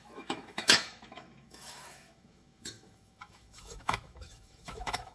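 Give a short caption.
A rubber spatula scraping and knocking against the stainless steel bowl of a stand mixer while the mixer's motor is off. The sound comes as scattered scrapes and clicks.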